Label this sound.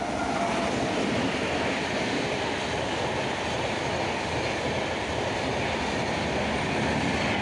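passenger train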